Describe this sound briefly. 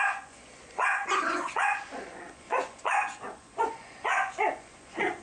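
Biewer terrier puppies barking while they play.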